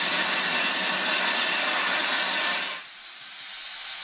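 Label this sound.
steam locomotive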